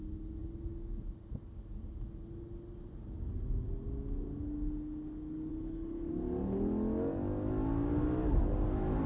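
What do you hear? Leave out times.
2016 Lamborghini Huracán Spyder's V10 engine, heard from the open cockpit with the roof down.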